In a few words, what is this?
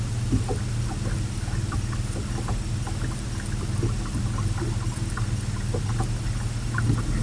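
trolling motor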